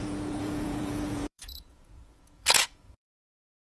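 Room noise with a steady low hum that cuts off abruptly about one and a half seconds in, then a single loud camera-shutter click near three seconds.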